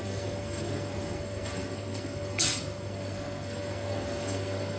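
A steady low mechanical hum of workshop machinery, with a single short clank about two and a half seconds in.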